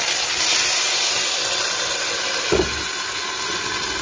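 Ground-meat-topped flatbread sizzling steadily in a covered frying pan. About two and a half seconds in there is a short knock from the glass lid as it is handled, and the sizzle is slightly quieter after it.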